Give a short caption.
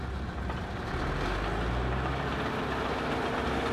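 Antique Allis-Chalmers tractor engines running in a parade.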